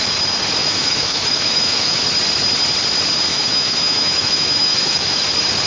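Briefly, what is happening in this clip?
Bosch RH540M SDS-max rotary hammer's brushed motor running at speed with its rear brush housing open, a loud steady whir with a high whine.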